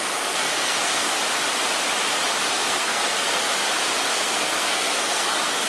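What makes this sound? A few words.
waterfall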